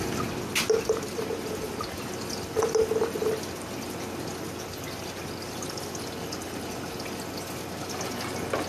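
An opened, empty aluminium beer can is knocked and handled twice, each knock with a short metallic ring, and later set down with a couple of light ticks. Under it runs a faint, steady trickle of water from the hydroponic system's pipes.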